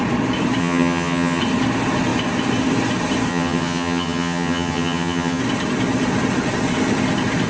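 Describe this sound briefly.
Bizon Z056 combine harvester running as it harvests, a steady drone of its diesel engine and threshing machinery.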